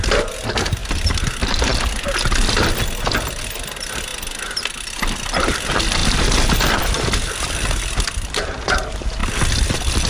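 Mountain bike riding down a rough trail: tyres and frame rattling, with frequent sharp knocks and clatters. Wind rumbles on the microphone throughout, and the level rises and falls with the terrain.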